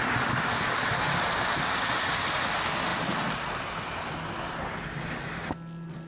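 GER S69 live-steam 00 gauge model locomotive running on the layout track, a steady rushing noise that slowly fades as it draws away. Just over five seconds in it cuts off with a click, leaving a faint steady hum.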